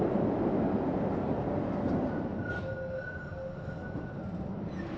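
Poznań tram running on its track, heard from inside the passenger car: a rumble of wheels and motors that eases off in the second half. A steady high squeal sounds for about two seconds in the middle.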